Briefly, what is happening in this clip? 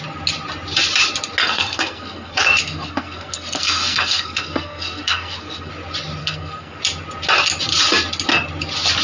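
Hands kneading a soft wheat-flour and semolina dough in a stainless steel bowl: irregular scraping, slapping and knocking of dough and fingers against the steel.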